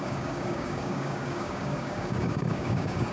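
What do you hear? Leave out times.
A steady low mechanical hum, like a running motor.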